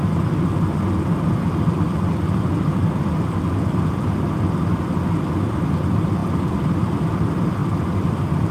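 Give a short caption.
Steady low road and engine rumble inside a moving car's cabin.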